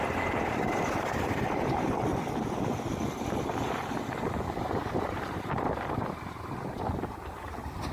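Wind buffeting the microphone on a moving motorbike, with road and engine noise underneath.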